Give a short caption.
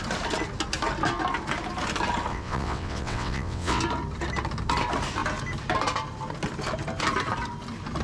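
Aluminium drink cans and plastic bottles clinking and rattling against each other and against a wire trolley as they are picked up and fed one after another into a reverse vending machine. The knocks and clinks come densely and irregularly throughout.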